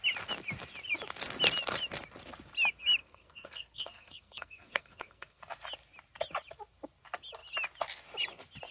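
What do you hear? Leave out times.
Chickens feeding, with many short high peeping and chirping calls and soft clucks, and sharp clicks of beaks pecking at scattered corn.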